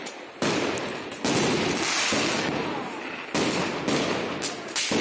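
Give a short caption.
Fireworks going off overhead.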